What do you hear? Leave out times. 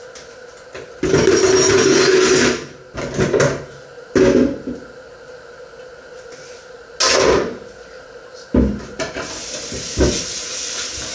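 Kitchen dishes and utensils clattering and knocking in scattered strokes.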